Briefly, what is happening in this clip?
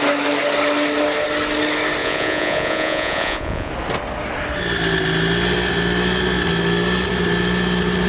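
Mitsubishi Lancer Evolution X drag car's engine revving hard, its pitch climbing and dropping back in repeated steps as it shifts up through the gears. It is later held at steady high revs with tire squeal, as in a burnout.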